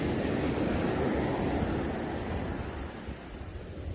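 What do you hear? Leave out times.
Small waves breaking and washing up a sand-and-shingle beach.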